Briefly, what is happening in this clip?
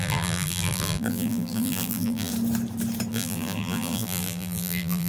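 Bare hands mixing and kneading rice with mashed potato and daal on a plate.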